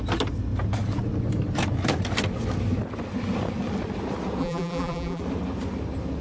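A 1988 Chevrolet pickup's engine idling steadily, with several sharp clicks and knocks in the first half of the clip. The engine is burning oil heavily, and the owner suspects a plugged catalytic converter.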